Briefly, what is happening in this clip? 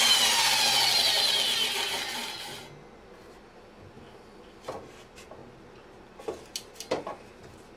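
Benchtop table saw running and cutting through a block of wood, with a high steady whine.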